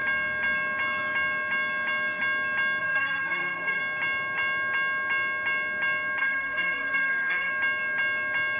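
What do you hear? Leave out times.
Railroad grade-crossing warning bell ringing over and over at an even pace.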